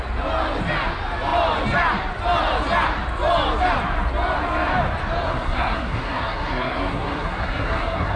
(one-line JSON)
{"title": "行政院, Taiwan - occupied the Executive Yuan", "date": "2014-03-23 21:08:00", "description": "University students occupied the Executive Yuan\nBinaural recordings", "latitude": "25.05", "longitude": "121.52", "altitude": "10", "timezone": "Asia/Taipei"}